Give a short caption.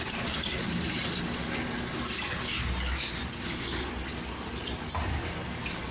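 Whirlpool Intellicarga top-load washing machine in its spin cycle: a steady hum as the drum spins while water is flung out of the laundry and drained, with a few light clicks.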